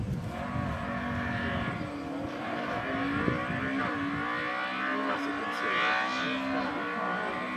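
Race car engine accelerating hard up the hill-climb course, its pitch climbing and then stepping down again as it shifts up through the gears.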